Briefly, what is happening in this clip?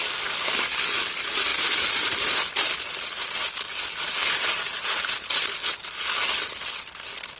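Plastic packaging crinkling and crackling as it is handled by hand: a poly mailer bag and the clear plastic wrap around the item being pulled and shifted, in an irregular stream of small crackles.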